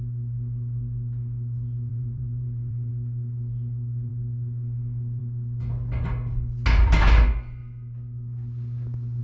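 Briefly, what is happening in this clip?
A steady low hum runs under a weightlifting set.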